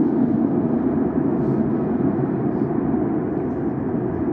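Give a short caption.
Airbus A400M's four TP400 turboprop engines running steadily through approach and landing roll.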